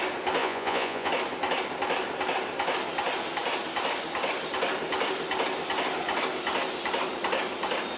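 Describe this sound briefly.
RA-15S cold heading machine (screw former) running at production speed.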